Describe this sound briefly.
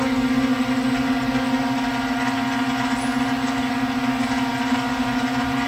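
Multirotor drone's propellers and motors humming at one steady pitch, even and unbroken.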